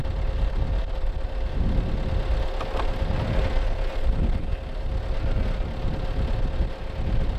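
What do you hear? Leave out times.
Tractor engine running steadily while manure is piled.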